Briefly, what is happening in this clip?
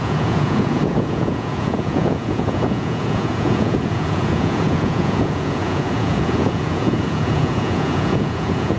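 Steady loud rush of air over a glider in flight, an even noise that does not let up.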